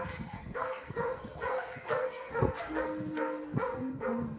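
Several dogs barking over one another, with short barks coming two or three a second.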